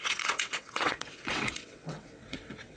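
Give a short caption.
A paratha being torn apart by hand close to the microphone.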